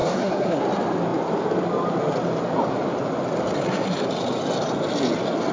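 Steady background murmur of many people talking, with no single voice clear, over the running of a Märklin H0 model locomotive on its track.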